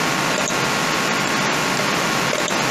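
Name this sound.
computer mouse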